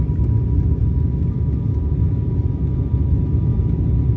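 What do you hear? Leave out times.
Airliner cabin noise on approach to landing: a steady, loud low rumble of the engines and airflow, with a thin steady whine running through it.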